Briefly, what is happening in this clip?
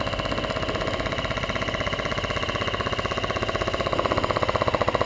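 Airsoft electric rifle firing one long full-auto burst.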